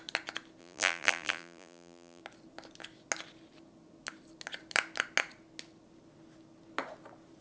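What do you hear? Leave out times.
A spoon scooping Greek yogurt and knocking and scraping it off into a food processor bowl: two runs of quick clicks and taps.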